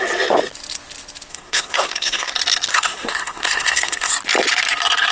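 Hands handling 3D-printed plastic parts and small hardware on an aluminium-rail frame: scattered light clicks and taps, with a few soft brushing sounds. A faint steady hum starts about half a second in.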